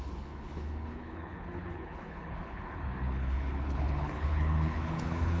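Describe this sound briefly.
A motor running steadily, its low hum stepping up and down in pitch.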